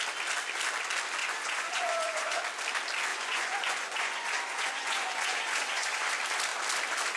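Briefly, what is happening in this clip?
Audience applauding steadily.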